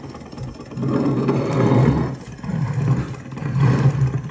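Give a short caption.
Small alpha-type hot-air Stirling engine model running steadily on its flame with a soft, rapid mechanical whir from its pistons, linkage and flywheel, running smooth and quiet.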